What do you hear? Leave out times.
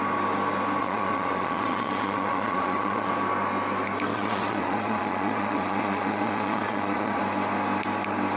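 Steady hum of a kitchen appliance's motor.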